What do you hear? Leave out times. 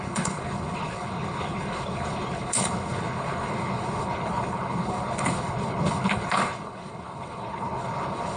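Toy magnets being handled on a tabletop: a handful of sharp clicks and knocks, spaced unevenly.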